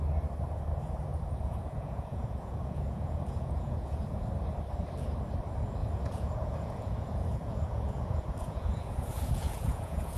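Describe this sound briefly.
Wind on the microphone outdoors, a steady rustling rush.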